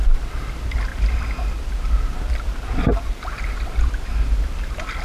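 Water sloshing and splashing as someone wades through a pool, over a steady low rumble on the microphone, with a single sharp knock about two and a half seconds in.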